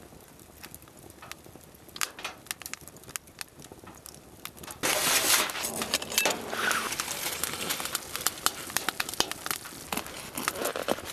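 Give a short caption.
Camp cooking sounds: many sharp clicks and knocks throughout.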